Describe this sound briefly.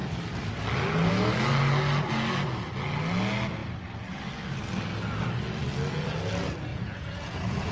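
Demolition derby cars' V8 engines revving hard, their pitch climbing and dropping again and again over a constant din.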